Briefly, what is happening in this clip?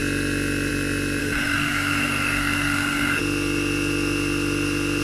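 Air compressor running with a steady hum while it fills its tank.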